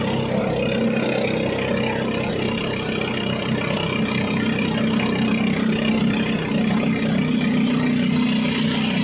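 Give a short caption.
Small boat's engine running steadily, driving the boat along at cruising speed.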